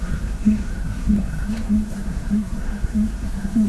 Binga, Zimbabwe - All Souls Mission
…we are at Tusimpe Cathalic Mission in Binga… sounds from a herd of cows wandering through the dry bush… occasional singing and drumming from the church…